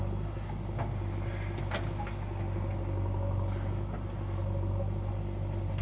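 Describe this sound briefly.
Diesel engine of a JCB loader running steadily with a deep hum.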